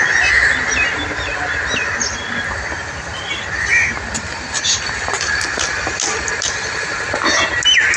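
Birds chirping and calling, faint at first, then a quick run of short, sharp chirps over the last few seconds.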